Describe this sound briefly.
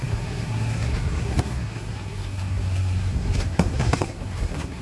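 Car engine idling steadily, heard from inside the car.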